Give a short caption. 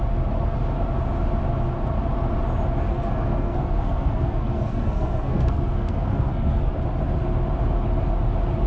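Car cruising at a steady speed, heard from inside the cabin: a constant low rumble of road and tyre noise with a steady engine hum.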